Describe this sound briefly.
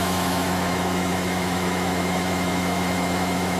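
Williams WR27 aircraft APU gas turbine running steadily at governed speed, a loud even rush with a steady low hum. The hum comes from its load compressor stalling because the bleed air system is closed off.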